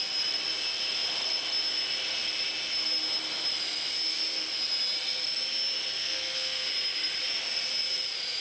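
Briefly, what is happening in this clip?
Motor and propeller of a small radio-controlled aerobatic model plane hovering nose-up. It gives a steady high-pitched whine that dips and rises slightly in pitch with the throttle.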